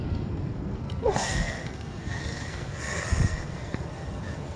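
Wind buffeting the action-camera microphone in a steady low rumble, with surf washing against the rocks. A brief gliding squeak comes about one and a half seconds in.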